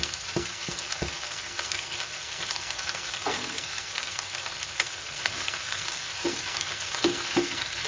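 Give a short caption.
A spoon stirring and scraping scrambled egg in a non-stick wok.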